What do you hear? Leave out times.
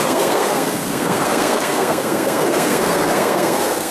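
A sailing boat moving through water.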